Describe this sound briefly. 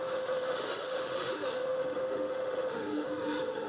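Small CNC router carving wood with a 1 mm ball-nose end mill: the spindle motor runs with a steady whine over the noise of the bit cutting. A lower tone from the axis drive motors comes and goes as the carriage moves.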